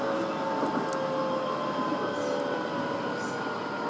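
Keihan 6000 series electric train running between stations, heard from inside the car: a continuous rumble of wheels on rail under a few steady motor tones that drift slowly lower.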